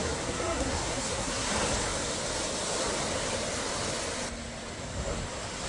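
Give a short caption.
Sea waves breaking and washing on a rocky shore, a steady rush of surf with some wind on the microphone.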